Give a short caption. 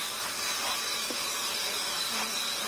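Handheld electric dust vac used as a blower, its motor running at full speed with a steady high whine over rushing air as it blows dust out of the opened laser printer.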